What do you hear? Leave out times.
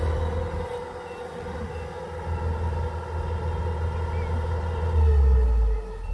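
Kubota DC-105X tracked combine harvester's diesel engine running steadily as the machine crawls along.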